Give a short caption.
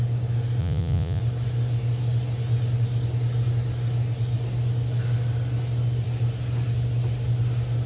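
Airbrush hissing as it sprays paint at low pressure.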